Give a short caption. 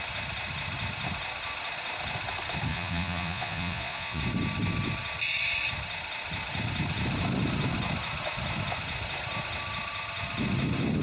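Radio-controlled tracked loader working, its drive giving a steady high whine throughout.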